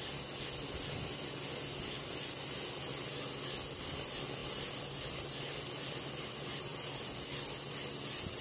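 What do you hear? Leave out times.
Loud, unbroken high-pitched chorus of night insects.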